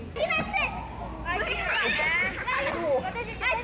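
Children's voices while they play: several children calling out and chattering at once, high-pitched.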